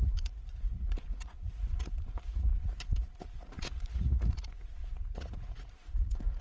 Aufstieg zum Restipass 2627 Meter
Aufstieg, eigenartige Steinformatonen, Einschlüsse von Quarz, sehr hoch alles, Wetter geeignet, gute Sicht, Archaik pur
Ferden, Schweiz, 8 July